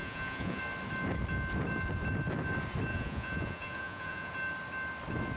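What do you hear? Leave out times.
Freight train rolling through a road crossing.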